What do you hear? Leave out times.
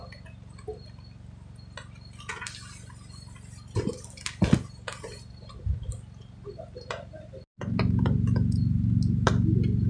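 Wood campfire crackling, with scattered sharp pops and snaps, while sticks are laid onto it by hand.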